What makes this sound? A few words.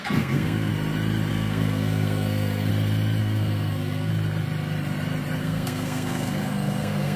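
motorcycle engine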